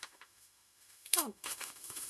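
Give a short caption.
Paper rustling and crinkling as a paper instruction booklet is handled and opened and its pages turned, in short stretches.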